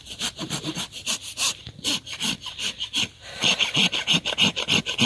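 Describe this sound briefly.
Steel hoof rasp filing a horse's hoof during a barefoot trim, in rapid back-and-forth scraping strokes.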